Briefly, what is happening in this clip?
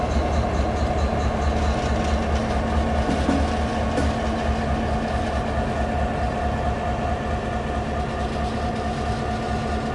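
Diesel locomotive X51's engine running steadily with a low hum as it hauls a freight train of boxcars, growing gradually fainter as the train draws away.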